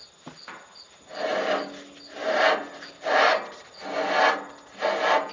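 Rubber belt being worked by hand on a Wood-Mizer LT35 bandsaw wheel: a run of rasping rubbing strokes, about one a second, starting about a second in.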